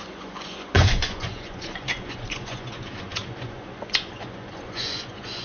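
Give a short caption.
Close-miked chewing of a raw baby carrot: scattered crunchy clicks.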